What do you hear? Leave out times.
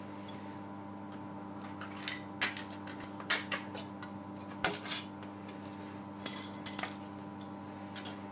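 Betts tin snips cutting thin 10-thou steel shim stock into strips: irregular sharp metallic snips and clicks.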